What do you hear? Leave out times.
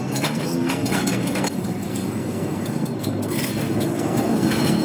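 Large hand shears cutting through sheet steel for a silencer shell: a run of crunching snips and clicks over a steady background din.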